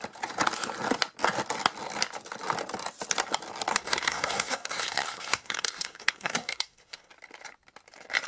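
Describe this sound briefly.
Cardboard packaging and a plastic bag being torn and crinkled as a toy figure is pulled out of its box.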